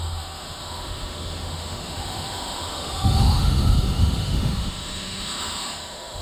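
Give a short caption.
Electric motor and propeller of an RC paramotor pilot whining in flight, its pitch stepping up and down with the throttle.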